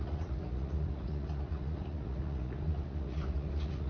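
Typhoon wind and rain heard from inside a building: a steady low rumble of wind with scattered light ticks of raindrops.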